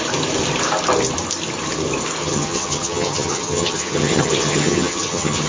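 Water running steadily into a bathtub from a hand-held shower sprayer, with small splashes.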